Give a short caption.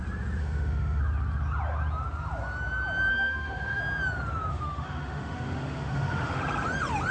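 Police escort sirens of a passing motorcade, several at once, wailing up and down and overlapping.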